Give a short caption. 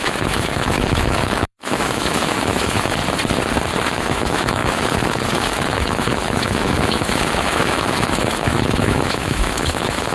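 Heavy rain pouring onto a wet paved road, a steady dense hiss of countless drops splashing.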